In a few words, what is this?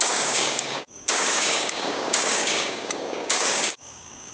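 rifle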